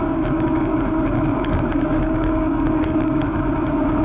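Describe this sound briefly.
Bicycle riding on an asphalt road, heard from a camera mounted on the bike: steady noise of wind on the microphone and rolling tyres, with a continuous hum that drifts slightly in pitch and occasional small rattles.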